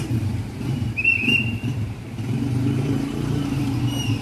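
Low, uneven engine rumble, with a brief high chirp about a second in and a fainter one near the end.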